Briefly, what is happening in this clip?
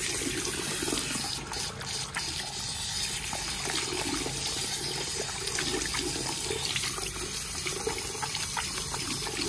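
Salon shampoo-bowl shower head spraying water through wet hair and into the basin, a steady rush of running water that briefly dips a couple of times.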